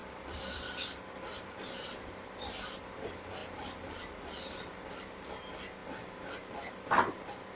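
Fabric and interfacing being fed through an industrial sewing machine in short, irregular rasping strokes, about two a second, with one louder thump about three quarters of the way in.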